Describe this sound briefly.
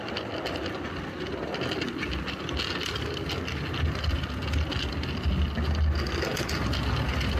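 A 32mm-gauge model train of tipper wagons, pulled by an electric 0-6-0 locomotive, running on its track, heard close up from a camera riding on one of the wagons: a steady rolling rumble with sharp clicks now and then.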